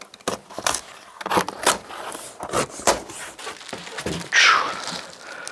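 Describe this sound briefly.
A cardboard shipping box being opened and unpacked by hand: scattered knocks and thuds of cardboard being handled.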